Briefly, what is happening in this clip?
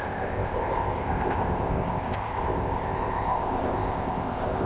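Steady rumble of traffic crossing the concrete highway bridge overhead, with a couple of faint clicks.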